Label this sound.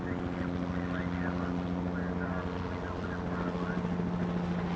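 hum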